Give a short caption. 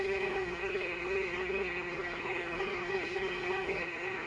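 Electric motor and pusher propeller of an XUAV Skysurfer foam plane in flight, heard through its onboard camera's microphone: a steady, loud whine over rushing wind.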